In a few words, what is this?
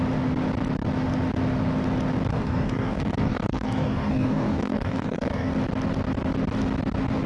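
car engine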